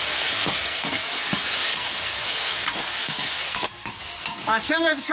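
Whole spices and chili sauce frying in hot oil in a large wok, sizzling while a metal spatula stirs them, scraping and knocking against the pan several times. The sizzle drops back about four seconds in.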